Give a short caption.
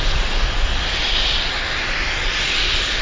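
Distant steady rushing hiss of Starship SN10 venting propellant vapour during loading, swelling and fading a little, over a low rumble.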